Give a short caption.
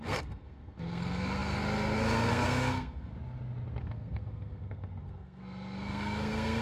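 Cadillac CT5-V Blackwing's supercharged 6.2-liter V-8 exhaust under hard acceleration: several pulls with the pitch climbing steadily, broken by short rev blips and drops.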